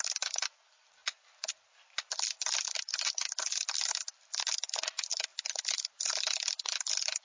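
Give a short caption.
Computer keyboard typing: quick runs of key clicks with short pauses between them.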